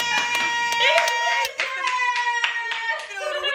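A high voice singing long held notes over a steady clapping beat, the soundtrack of a TikTok clip playing from a phone.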